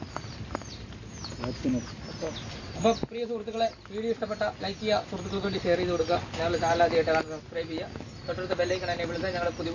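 Birds calling with short, high, repeated chirps, over people talking.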